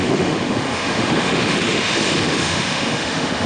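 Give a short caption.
A parked Boeing 737's turbines whine steadily, with higher whines slowly climbing in pitch.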